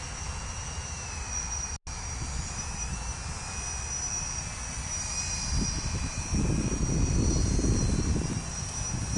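Electric multirotor drone flying close by: a steady high whine of its motors and propellers, the pitch wavering a little as it manoeuvres. A low rumble swells up in the last few seconds.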